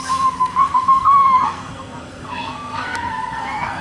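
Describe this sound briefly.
A long-tailed macaque giving drawn-out, wavering high-pitched calls.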